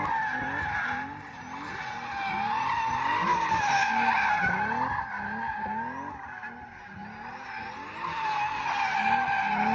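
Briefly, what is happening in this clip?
Turbocharged BMW E36 M3 straight-six revving hard, its revs rising and falling rapidly, while the rear tyres squeal continuously through donuts.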